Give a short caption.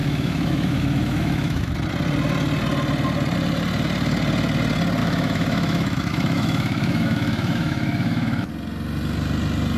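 Quad bike engine running steadily as it is ridden across sand.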